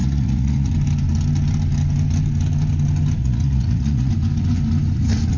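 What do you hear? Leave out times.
A Pro Mod Mustang drag car's engine idling loud and steady with a low rumble.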